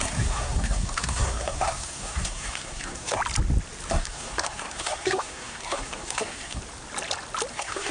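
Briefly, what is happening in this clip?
River water lapping and splashing at the bank.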